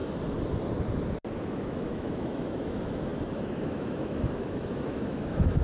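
A mountain creek running high and hard at about 500 cfs, rushing over rocks in whitewater rapids: a steady rushing roar. The sound cuts out for a split second about a second in, and there are a couple of low thumps near the end.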